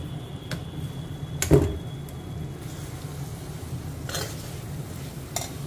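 A perforated steel skimmer stirring and scraping a mawa and dry-fruit mixture in an aluminium kadhai, with a few sharp knocks of the spoon against the pan, the loudest about one and a half seconds in. A steady low hum runs underneath.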